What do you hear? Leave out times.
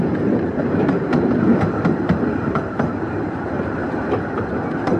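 15-inch gauge steam locomotives working trains. First the River Esk runs past with steam hissing from its cylinder drain cocks and coaches rumbling behind.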